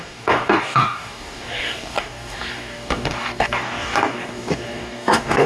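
Dishes and the camera being knocked about at a stainless-steel kitchen sink: about ten sharp, unevenly spaced knocks and clatters of plastic and metal.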